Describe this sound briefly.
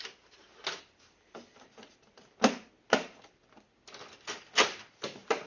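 Hands handling and fitting the plastic parts and covers of an HP Color LaserJet Pro printer: irregular sharp clicks, knocks and snaps.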